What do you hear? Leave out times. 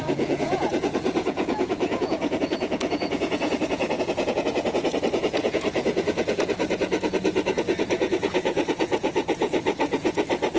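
G-gauge model steam locomotives running, with a rapid, even chuffing beat.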